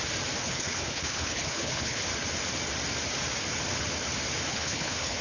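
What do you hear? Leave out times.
Rushing water throughout.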